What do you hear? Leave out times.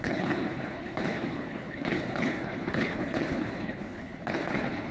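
Fireworks display.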